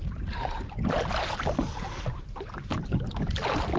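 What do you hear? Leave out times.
Wind buffeting the microphone over a steady low rumble, with water slapping against a jet ski's hull in irregular surges.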